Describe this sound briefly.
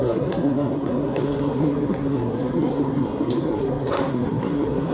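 Someone chewing and biting bread: a handful of sharp, scattered mouth clicks and small crunches over a steady low hum.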